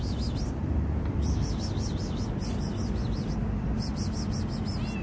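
Three bursts of high, rapid, wavering chirping, each about a second long, over a steady low background rumble. Just before the end, a cat begins to meow.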